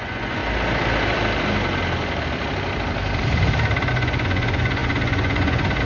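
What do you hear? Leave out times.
Mahindra 475 DI tractor's diesel engine working under load as it tows a bus stuck in mud, its note shifting several times as throttle and load change.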